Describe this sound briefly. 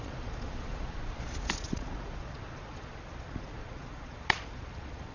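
Outdoor ambience: a steady low rumble and soft even hiss, broken by a few sharp clicks.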